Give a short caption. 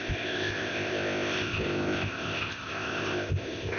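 A youth race quad's engine revving up and down with the throttle, heard from on board, over constant rattling and knocks from the rough trail. The engine pitch rises and falls over and over.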